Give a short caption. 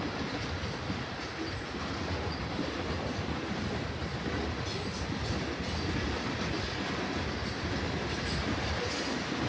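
Long string of empty coal hopper cars rolling by, wheels clacking over the rail joints with some squeal, getting steadily louder.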